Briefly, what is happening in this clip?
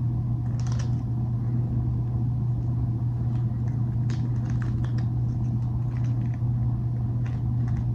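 Freight train passing, heard from indoors through a closed window: a steady low rumble with scattered irregular clicks and clanks.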